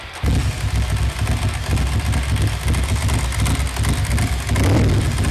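Ducati Monster 1000 air-cooled L-twin engine starting about half a second in, then running with an uneven, pulsing idle and throttle blips, rising in a rev near the end. The engine has been reworked to be livelier while keeping its 1000 cc displacement.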